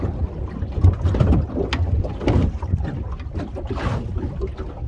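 Wind buffeting the microphone over the low wash of water around a small boat, with a scatter of sharp knocks and clatters, the loudest about a second in.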